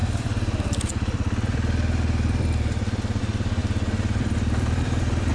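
ATV engine running steadily at low speed with an even, pulsing beat, with a brief clatter about half a second in.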